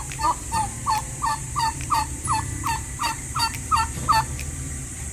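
Domestic turkeys calling in a run of about a dozen short, evenly spaced calls, roughly three a second, that stop about four seconds in.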